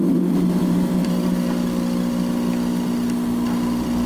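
Steady electrical hum made of several even, unchanging tones, with no other sound over it.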